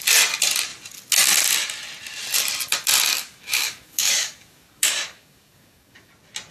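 Faceted crystal beads clicking and rattling against each other as they are picked up and threaded onto crochet thread: an irregular run of short clicks, with a quiet gap about five seconds in.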